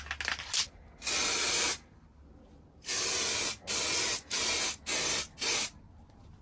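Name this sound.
spray can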